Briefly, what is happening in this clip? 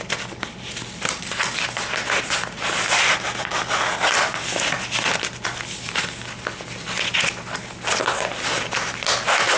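A stack of US paper banknotes, $50s and $20s, being handled and flipped through. It crinkles and rustles in irregular crisp snaps and swishes.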